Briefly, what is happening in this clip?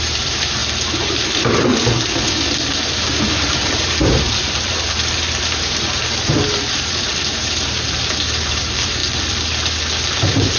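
Whole fresh sardines sizzling and crackling in a hot, lightly oiled cast iron pan on a high flame; the fish are still a bit wet, so the oil spits. A steady sizzle, with a few sharp knocks.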